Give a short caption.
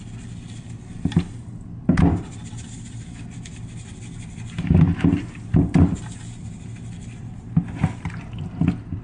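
Irregular knocks and rubbing as raw chicken leg quarters are handled in a plastic mixing bowl, with seasoning shaken over them from a plastic shaker.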